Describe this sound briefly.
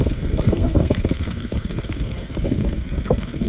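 Beef steaks cooking on a flat stone slab heated by a wood fire, the meat juices on the hot rock bubbling with scattered crackles and pops.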